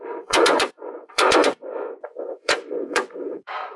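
Small metal magnetic balls snapping together in sharp clicks as blocks of them are joined, in quick clusters of two or three and then single clicks, with a softer rattle of balls shifting between the clicks.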